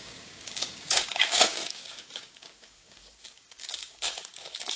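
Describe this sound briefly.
Trading-card pack wrappers being torn open by hand and crinkled, one pack after another.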